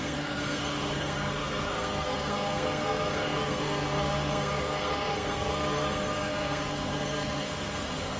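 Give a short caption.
High pile loop (plush) circular knitting machine running steadily: an even mechanical noise with several steady tones and no change in pace.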